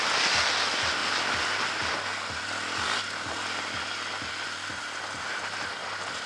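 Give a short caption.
Dirt bike engine running under way, buried in heavy wind rush on the on-board camera's microphone, with scattered sharp knocks and pops from the bike riding over rough, rocky ground.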